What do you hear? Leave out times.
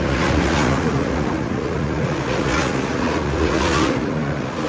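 ISMA supermodified race cars' V8 engines at racing speed as the cars pass one after another, each pass a swelling, fading engine note.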